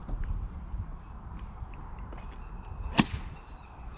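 A single sharp click about three seconds in, a golf club striking the ball, over faint outdoor background noise.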